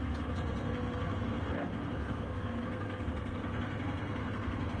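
Steady background hum with indistinct, muffled voices, and a brief raised voice about one and a half seconds in.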